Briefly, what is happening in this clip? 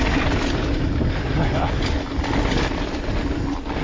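Mountain bike descending a dirt trail at speed: loud, steady wind rush over the handlebar-mounted microphone with tyre noise on packed dirt. A few short pitched squeals rise and fall over it.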